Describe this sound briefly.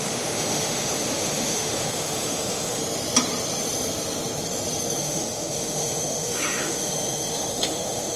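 Shrimp, mushrooms and tomatoes frying in oil in a pan over an MSR WhisperLite liquid-fuel camp stove: a steady sizzle and hiss, with light clicks of chopsticks against the pan and plate scattered through it as the food is stirred.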